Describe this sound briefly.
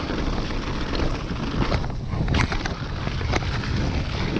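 Wind buffeting a GoPro Hero 5 Black's microphone while a downhill mountain bike rattles and knocks over a rough, rocky trail.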